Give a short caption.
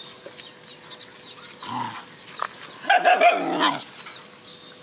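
A group of dogs barking in short bursts as they scuffle, several at once in places.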